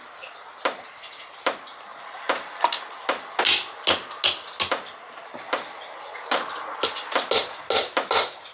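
Sharp clicks and knocks of small hard pieces being sorted by hand and dropped into a wooden box, about two a second, louder and quicker in the last two seconds.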